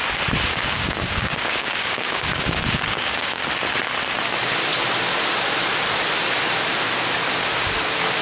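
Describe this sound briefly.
Rain falling on wet pavement.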